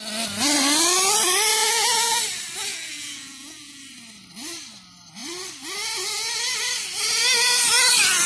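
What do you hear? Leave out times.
Losi LST nitro RC monster truck's small glow engine revving as the truck drives, its pitch rising and falling with the throttle.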